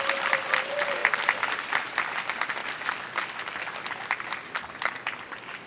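Audience applauding, the clapping dense at first, then thinning out and fading away over several seconds.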